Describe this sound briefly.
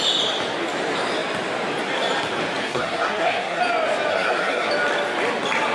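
Gym crowd chatter during a basketball game, with a basketball dribbling on the hardwood floor.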